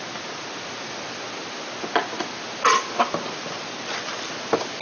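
Cardboard packaging being handled: a few short knocks and rustles as the box flaps and inner cardboard of a camera box are moved, the loudest about three seconds in, after a near-quiet start with faint hiss.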